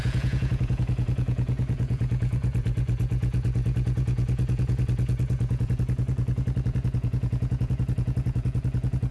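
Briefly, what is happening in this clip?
Royal Enfield Classic 350's single-cylinder engine, breathing through a newly fitted Hitchcock's aftermarket exhaust, started for the first time since the fit.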